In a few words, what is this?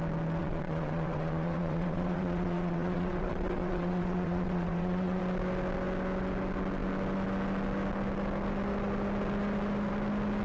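car engine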